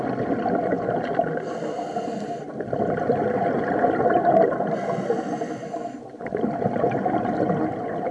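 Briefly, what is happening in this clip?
Diver breathing through a scuba regulator underwater: a brief hiss on each inhale.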